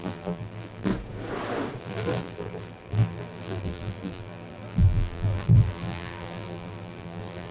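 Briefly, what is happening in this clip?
Shrink-wrapped Topps Museum Collection card boxes being handled and set down on a table: scattered knocks and rustling.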